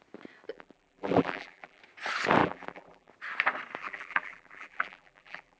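Paper pages of a hardcover book being turned by hand. There are two louder swishes about one and two seconds in, then lighter rustling as a page is flipped over.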